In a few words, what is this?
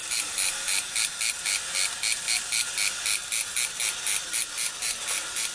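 toy mechanism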